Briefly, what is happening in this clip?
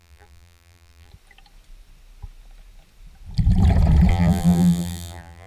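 Underwater.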